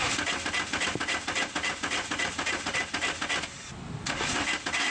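Starter cranking the Mk2 Volkswagen Golf GTI's swapped-in ABA 2.0-litre four-cylinder engine in a fast, even chugging, in two tries with a short break about four seconds in. The engine turns over but never fires: a no-start that persists despite a new distributor, coil, plugs, wires and ignition control module.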